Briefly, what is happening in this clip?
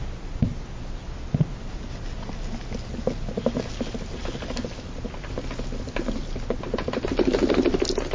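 Clear plastic vacuum dust bin being emptied by hand onto carpet: packed paper confetti, dust and fluff rustling and pattering out. Scattered sharp clicks and knocks from the handled bin come through.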